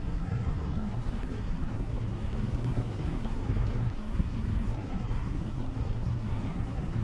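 Harley-Davidson Breakout's V-twin engine running at a steady cruise, with wind noise over it.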